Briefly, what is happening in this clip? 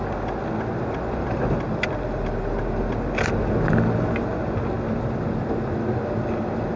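Engine and tyre noise heard inside a car's cabin as it pulls away in slow traffic, growing gradually louder as the car picks up speed. A few sharp clicks stand out over it.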